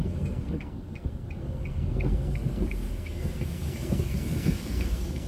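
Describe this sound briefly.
Car driving on a city road, heard through a dashboard camera: a low rumble of engine and tyres, with a faint, regular ticking.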